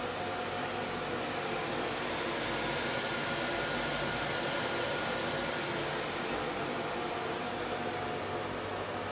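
Steady hum and hiss of a kitchen range hood fan running, with a few faint steady tones and no change throughout.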